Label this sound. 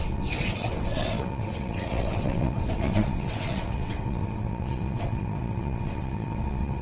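room noise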